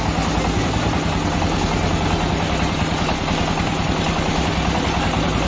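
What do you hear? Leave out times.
Small single-cylinder diesel 'shallow machine' engine running steadily, belt-driving a screw mustard oil expeller.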